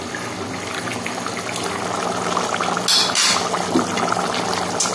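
Pot of keema aloo curry bubbling steadily at a boil, with two sharp clatters of a metal spoon against the pot about three seconds in and a single click near the end.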